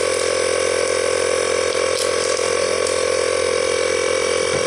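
A steady machine hum with several held tones, a motor or engine running at constant speed.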